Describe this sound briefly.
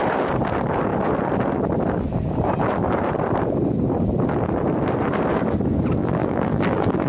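Strong wind buffeting the microphone: a loud, steady rushing and rumbling with no let-up.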